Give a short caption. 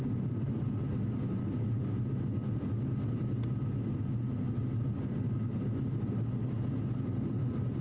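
Cabin drone of an ATR 42-600 turboprop airliner's Pratt & Whitney PW127 engines and propellers in the climb after takeoff: a steady low hum with a thin steady whine above it.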